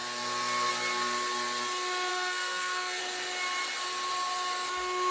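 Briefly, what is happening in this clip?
Festool OF 1400 plunge router with a wide spoilboard surfacing bit, running steadily and cutting as it is pushed across a pine slab in a flattening jig.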